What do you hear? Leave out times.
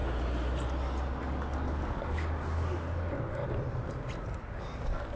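Longboard wheels rolling over uneven paving slabs.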